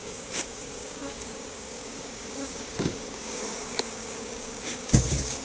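Honeybees from an open, disturbed frame hive buzzing steadily as comb frames are brushed off for honey harvest. A few light knocks, and one dull thump about five seconds in.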